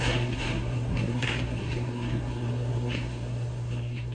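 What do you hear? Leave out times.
Romaine lettuce leaves being cut from the plant: a few short, sharp clicks.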